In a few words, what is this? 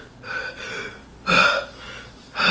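breathing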